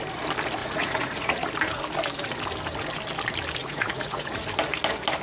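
Thick tomato stew with goat feet simmering in a frying pan as a spoon stirs it: wet, irregular plops and clicks over a steady bubbling hiss.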